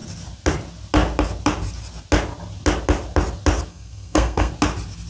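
Chalk writing on a chalkboard: an irregular run of sharp taps and short scratching strokes, about three a second, as characters are written.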